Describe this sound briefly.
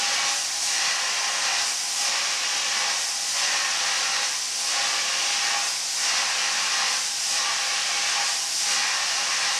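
CO2 dry-ice snow jet cleaner blasting a tray of drive IC chips: a loud, steady hiss of gas and snow from the nozzles.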